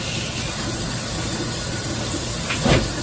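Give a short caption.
Steady sizzling hiss of food frying in a pan.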